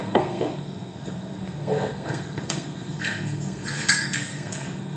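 A few light knocks and rustles of hollow plastic lamp parts being handled and set down on a wooden table, over a low steady hum.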